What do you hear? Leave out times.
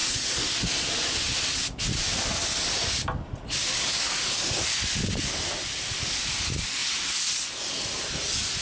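Gravity-feed paint spray gun hissing as it sprays clear coat.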